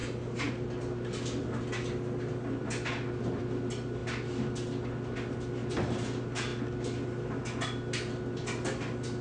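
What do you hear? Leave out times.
Kitchen wall cupboard doors opening and closing and a drinking glass being handled.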